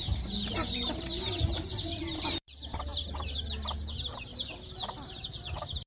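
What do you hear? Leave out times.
Farmyard chickens clucking, against a constant chorus of high, rapid chirping.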